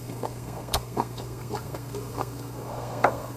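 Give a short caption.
Close-up chewing of a mouthful of blanched webfoot octopus and crisp spinach: many small wet clicks, smacks and crunches, with a low steady hum underneath.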